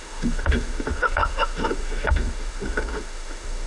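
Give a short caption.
Water sloshing and knocking against a plastic fishing kayak's hull, with many sharp knocks and clatter of gear on the boat and a low wind rumble on the camera microphone.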